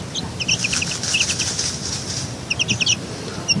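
Young chicken chicks peeping faintly in quick runs of short high notes, about a second in and again near the three-second mark, with soft scuffing of loose dirt as they dust-bathe.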